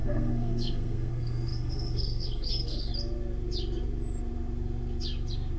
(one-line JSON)
{"title": "Chapel Fields, Helperthorpe, Malton, UK - helicopter fly past ...", "date": "2019-07-31 14:30:00", "description": "helicopter fly past ... lavalier mics in a mop bucket half filled with water ... bird calls ... house sparrow ... collared dove ...", "latitude": "54.12", "longitude": "-0.54", "altitude": "77", "timezone": "Europe/London"}